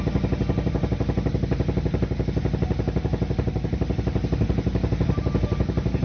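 Fishing boat's engine running steadily with a fast, even pulse.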